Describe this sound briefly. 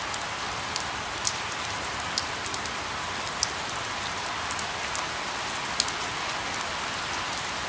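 Steady rain falling on leaves, an even hiss dotted with sharp ticks of individual drops striking close by.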